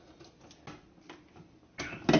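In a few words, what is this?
faucet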